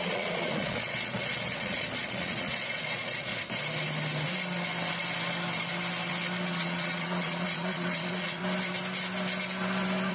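Countertop blender running, puréeing cooked moranga squash with broth and coconut milk; it starts abruptly, and its motor pitch steps up and steadies about four seconds in as the chunks break down into a smooth purée.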